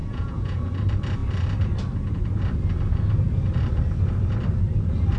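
Creaking and light clicking from the fittings of an Ammendorf sleeper coach's compartment as the coach rolls at low speed, over a low rumble that slowly grows louder.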